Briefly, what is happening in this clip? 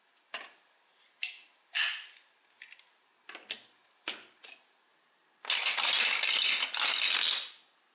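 Plastic toy building blocks being handled and pressed together: scattered sharp clicks and clacks.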